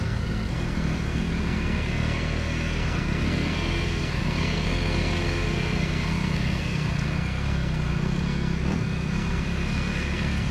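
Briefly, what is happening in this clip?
Honda CRF250L's single-cylinder four-stroke engine running at low revs as the dual-sport bike rides slowly along a dirt trail.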